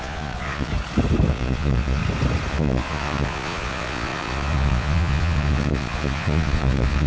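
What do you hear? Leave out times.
Road traffic and a pickup truck's engine running close by.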